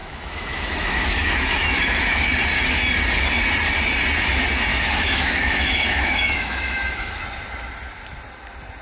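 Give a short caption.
Two Class 390 Pendolino electric express trains pass at speed one after the other.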